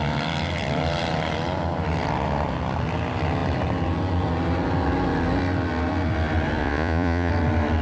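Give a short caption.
Off-road motorcycle engines revving over a steady low rumble, their pitch wavering up and down as the bikes climb a snowy slope.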